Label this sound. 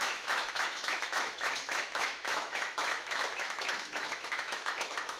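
applause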